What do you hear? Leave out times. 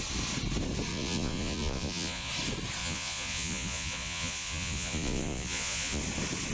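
15-inch gauge miniature steam locomotive letting off a loud, steady hiss of steam as it works.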